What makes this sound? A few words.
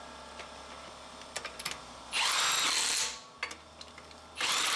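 impact wrench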